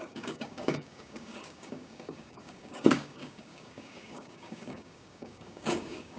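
Scissors cutting packing tape on a cardboard box: a few scattered snips and knocks, the loudest about three seconds in.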